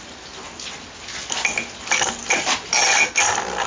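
Metal clinking and scraping as a spark plug with its cap is handled and set against the cylinder head of a Veterok-8 outboard motor. A run of sharp, ringing clinks comes in the second half.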